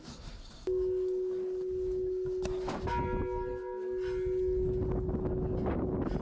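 Large metal bell struck about half a second in, ringing on in a long steady tone. It is struck again about two and a half seconds in and near the end, each strike bringing back its higher overtones.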